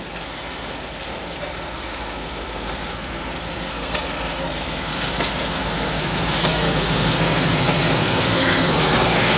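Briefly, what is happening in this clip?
Heritage diesel locomotive hauling a train under power, its engine growing steadily louder as it passes close by.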